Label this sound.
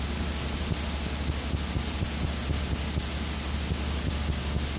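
electrical hum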